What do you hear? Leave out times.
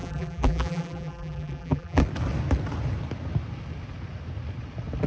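Aerial fireworks display.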